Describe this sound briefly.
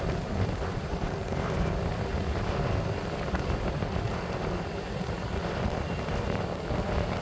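Motorbike riding along a road.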